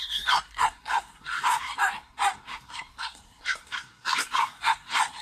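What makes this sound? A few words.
dog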